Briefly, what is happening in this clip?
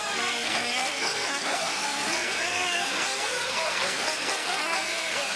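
Several 1/8-scale nitro RC buggies racing, their small two-stroke glow engines making an overlapping high-pitched whine that keeps rising and falling in pitch as they speed up and slow down through the corners.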